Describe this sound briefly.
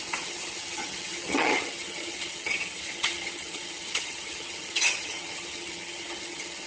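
Onions and green chillies frying in oil in a nonstick kadai with a steady sizzle, stirred with a wooden spatula.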